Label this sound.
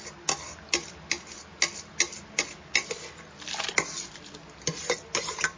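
spoon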